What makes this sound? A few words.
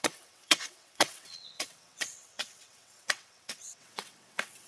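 spade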